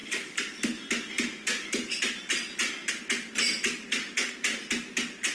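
A stick pounding dry food into crumbs inside a zip-top plastic bag on a table: a steady run of sharp knocks, about four a second.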